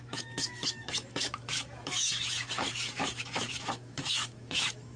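Spoon stirring egg into a flour and cornstarch batter in a metal bowl, scraping the bowl in quick rhythmic strokes, about three or four a second.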